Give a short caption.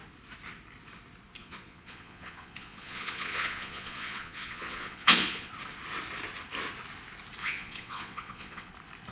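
Close mouth sounds of eating a frozen Calippo ice lolly: sucking and slurping at the ice and biting into it, with irregular sharp crunches and smacks, a few of them much louder than the rest.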